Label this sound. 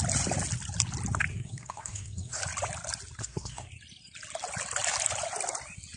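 water splashing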